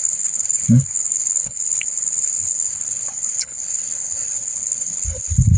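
Steady, high-pitched insect chorus droning in the forest. A short low voice sound about half a second in, and low rumbling knocks near the end.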